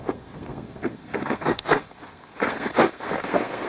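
Snowboard scraping and chattering over rippled, crusty snow in short irregular bursts, with faint wind noise.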